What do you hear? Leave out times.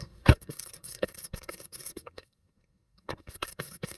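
Soft rubber brayer rolling through tacky oil-based relief ink on an inking plate.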